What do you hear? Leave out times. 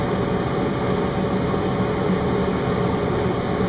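Steady room noise: an even hiss with a faint low hum, like a fan or air conditioner running, and no distinct events.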